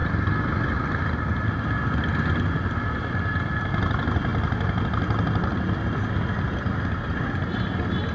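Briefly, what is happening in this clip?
Motorcycle engines running at low speed in a slow group ride.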